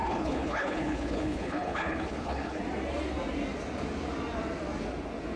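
Two short animal calls rising in pitch, about a second apart, over a steady low background hum.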